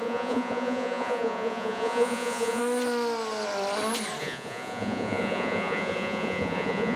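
Turbocharged SR20 four-cylinder of a 750 hp Nissan 200SX drag car held at high, steady revs through a burnout, its rear tyres spinning. About four seconds in the revs swoop and drop with a brief rising whistle, and the engine runs on at low revs as the car rolls forward.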